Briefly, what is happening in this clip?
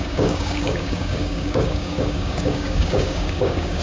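Dog lapping milk with its tongue from a shallow plastic tray.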